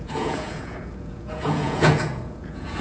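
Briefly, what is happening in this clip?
Expanded-metal steel cooking grates sliding in and out on the rack rails of a smoker's cooking chamber.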